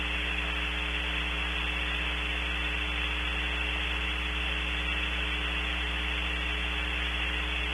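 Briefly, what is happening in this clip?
Steady electrical hum and hiss from a nest camera's audio feed, with a low mains hum, a few fixed tones and a thin high whine near the top of the hiss, unchanging throughout.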